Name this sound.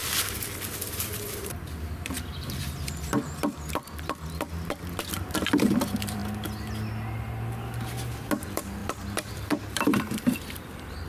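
wood splitting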